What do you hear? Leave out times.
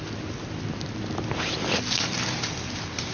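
Fresh leaf stalks being snapped off a low plant by hand, with light rustling of leaves.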